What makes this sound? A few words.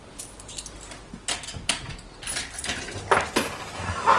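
automaton laughter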